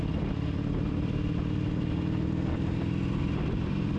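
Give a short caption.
Motorcycle engines running steadily and loudly, their pitch drifting slowly up and down.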